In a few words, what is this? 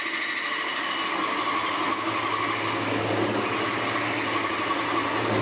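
drill press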